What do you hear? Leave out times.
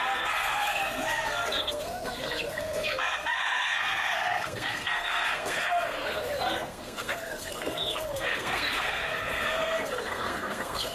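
Flock of chickens clucking and calling throughout.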